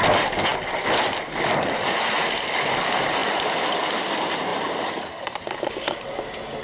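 Semi truck crashing, recorded from inside its cab: a run of heavy impacts and crunching in the first two seconds as the truck tips over, then a steady rushing, scraping noise for about three seconds. Near the end come scattered sharp clatters of falling debris and broken glass, and the noise dies down.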